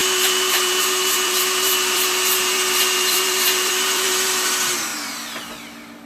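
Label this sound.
rotary tool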